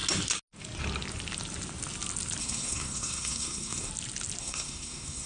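A spatula stirring thick, bubbling apple halwa in a steel pan, with two sharp clicks against the pan. After a brief break, the hot halwa crackles faintly and steadily as it is tipped from the pan into a glass bowl.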